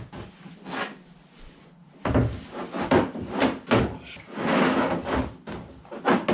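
Hollow hard-plastic ice sled knocking and scraping as it is turned over and set down on a wooden floor: a string of sharp knocks, with a longer scrape a little past the middle.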